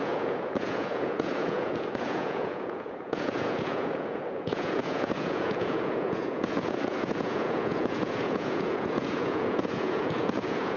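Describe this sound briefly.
Fireworks cake batteries firing in quick succession: a dense, unbroken run of bangs and pops that starts suddenly and keeps up without a pause.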